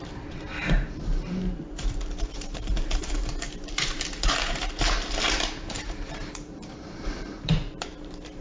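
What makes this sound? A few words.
foil wrapper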